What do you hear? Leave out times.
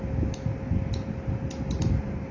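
Light, irregular clicks of a computer mouse, about ten of them, as a fan-curve setting is adjusted, over a steady faint hum.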